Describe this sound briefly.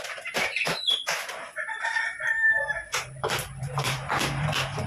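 Repeated sharp clacks and knocks of shoes being set down on the plastic shelves of a metal-framed shoe rack.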